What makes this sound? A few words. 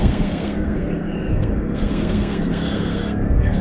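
wind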